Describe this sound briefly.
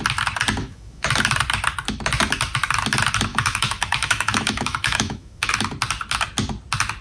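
Typing on a NuPhy Halo96 mechanical keyboard with Rose Glacier tactile switches.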